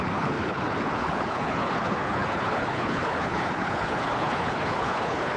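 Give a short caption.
Sea surf breaking on a sandy beach: a steady rushing noise of waves.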